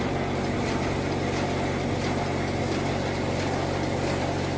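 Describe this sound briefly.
Chassis of a 7¼-inch gauge model of the DR class 41 steam locomotive driven by compressed air on a roller stand, its cylinders, coupling rods and driving wheels running at a steady speed. The sound holds level throughout, without any change in speed.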